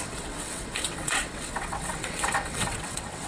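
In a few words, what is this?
camcorder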